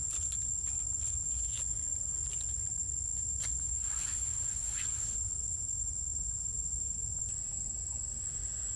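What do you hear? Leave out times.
Steady high-pitched insect drone held throughout.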